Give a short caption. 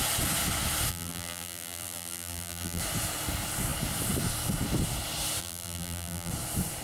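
Tractor-mounted 200-litre air-blast orchard sprayer running: its large axial fan blows a steady rush of air and mist over the tractor's engine, with irregular low buffeting throughout.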